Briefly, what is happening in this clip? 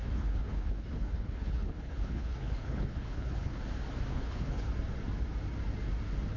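Ferry's diesel engines running steadily with a low drone, with wind buffeting the microphone.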